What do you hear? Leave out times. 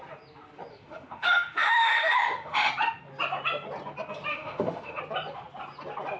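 Pelung, Bangkok and ketawa roosters crowing loudly in turn, several crows in all.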